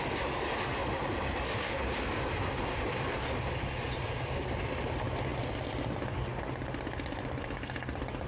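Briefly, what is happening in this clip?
Electric multiple-unit commuter train passing close by, its wheels clattering rapidly over rail joints.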